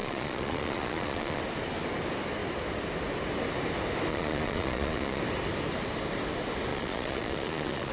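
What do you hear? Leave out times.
Steady rush of ocean surf mixed with wind on the microphone, with a couple of brief knocks.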